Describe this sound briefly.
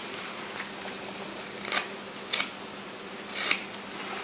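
Carving knife whittling a small block of wood by hand: about a dozen short, crisp slicing cuts at irregular intervals as chips come off, over a steady low hum.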